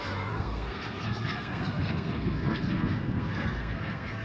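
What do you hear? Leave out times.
Turbine engine of a 210-size radio-controlled delta-wing jet running as the model flies past, a steady rushing whine whose tone shifts slowly as it passes.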